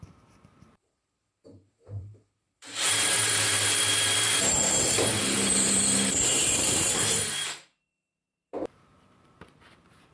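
DeWalt cordless hammer drill running under load as its bit bores into a steel square tube, a steady motor sound lasting about five seconds before it stops.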